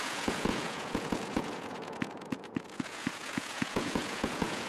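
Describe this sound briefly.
A 49-shot firework cake firing.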